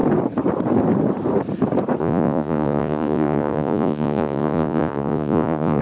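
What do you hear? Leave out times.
Wind buffeting the microphone over the rush of water along the hulls of a WindRider 16 trimaran sailing through chop. The noise is steady and flickers with the gusts.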